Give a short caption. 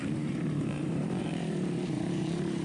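Off-road motocross bikes racing on a dirt track, several engines revving up and down as riders accelerate and shift past.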